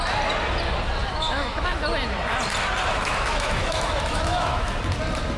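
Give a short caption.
Basketball being dribbled on a hardwood gym floor, with many thudding bounces over the steady chatter and calls of spectators in the large, echoing gym.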